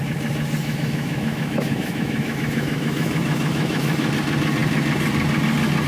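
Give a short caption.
1955 Ford Crown Victoria's engine idling steadily, with three brief clicks.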